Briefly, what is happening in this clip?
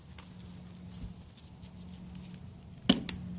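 Outboard drain screw and its sealing washer being handled by hand: a few faint ticks.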